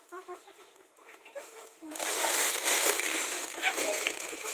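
A rustling, crinkling noise that starts suddenly about two seconds in and carries on loudly, after a quieter stretch of faint scattered sounds.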